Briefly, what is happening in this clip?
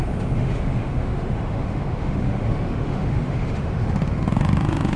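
Street traffic: a steady rumble of cars driving past.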